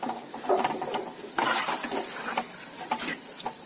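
Metal slotted spoon stirring silkworms and chopped vegetables in water in a wok: irregular scrapes and clicks against the pan, with the loudest stretch about one and a half seconds in.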